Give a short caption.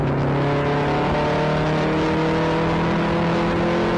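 The four-cylinder engine of a 1992 Toyota Celica GT race car, heard from inside its cabin, pulling hard with its pitch slowly rising along the straights.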